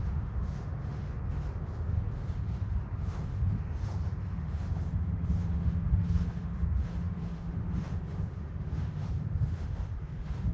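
Wind buffeting the phone's microphone in a steady low rumble, with faint rustling and footsteps as the camera is carried.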